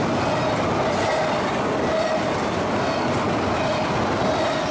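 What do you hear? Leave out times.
Norfolk Southern double-stack intermodal freight train's well cars rolling past at speed: a loud, steady rumble and rattle of steel wheels on rail, with a steady ringing wheel squeal running through it.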